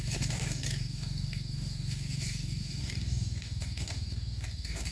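Steady high-pitched insect drone in forest, over a low steady rumble, with scattered light clicks and rustles.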